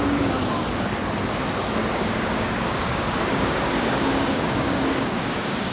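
Steady noise of city traffic on a rain-wet road: tyres hissing on the wet tarmac with the hum of passing vehicle engines.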